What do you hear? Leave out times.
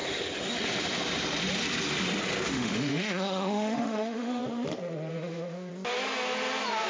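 R5 rally cars' turbocharged four-cylinder engines revving hard on a gravel stage, the engine note climbing and dropping again and again through gear changes and braking. The sound cuts abruptly between several passes.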